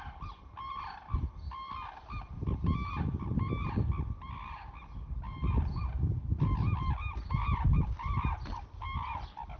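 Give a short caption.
A flock of red-crowned cranes calling.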